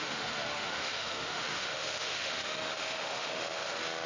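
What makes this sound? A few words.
aircraft engine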